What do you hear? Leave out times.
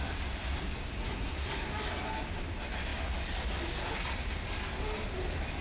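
Covered hopper cars of a freight train rolling past close by: a steady heavy rumble of steel wheels on rail, with wheel clicks and brief faint squeals here and there.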